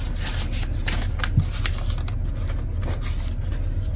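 Paper banknotes, a stack of US five-dollar bills, rustling and flicking as they are counted through by hand, in a quick irregular run of crisp crinkles.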